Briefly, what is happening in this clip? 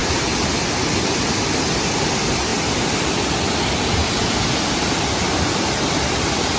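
A 40-foot waterfall pouring into its plunge pool: a steady, loud rush of falling water.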